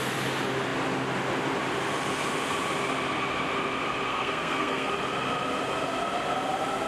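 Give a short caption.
Kawasaki 7000-series subway trains in an underground station, one pulling out and another pulling in. Their electric traction motors whine, gliding up and down in pitch over steady wheel and rail noise.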